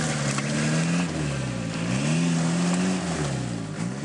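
Isuzu Trooper's engine revving up and down under load as the mired off-roader tries to drive out of deep mud. The pitch rises and falls about three times, then drops away near the end.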